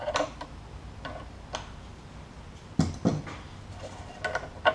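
A few light, scattered clicks and taps of metal parts as the AK trigger group inside the receiver is oiled and handled, the loudest about three seconds in.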